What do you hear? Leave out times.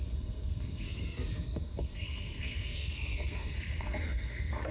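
Birds singing in the woods, with several runs of quick repeated notes.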